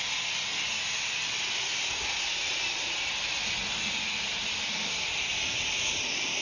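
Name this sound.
car wash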